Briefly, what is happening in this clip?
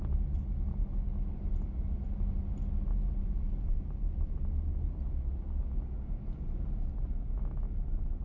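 A 2021 GMC Sierra X31 pickup driving on a sandy dirt road: a steady low rumble of engine and tyres.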